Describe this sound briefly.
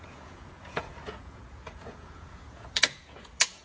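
Sharp plastic and metal clicks and taps as a hood release cable is worked free of its handle under the dashboard of a 1989–95 Toyota.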